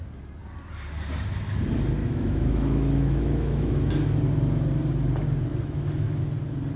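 An engine running steadily, growing louder about one and a half seconds in, with a few faint clicks over it.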